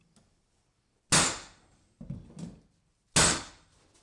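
Pneumatic flooring nailer struck with a mallet, firing twice about two seconds apart, driving fasteners through a white oak floorboard. Each firing is a loud, sharp bang that fades off; between them come two softer knocks as the nailer is set on the board again.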